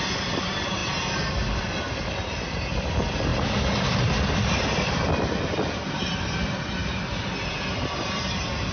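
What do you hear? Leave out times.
Norfolk Southern double-stack intermodal container train rolling past on well cars.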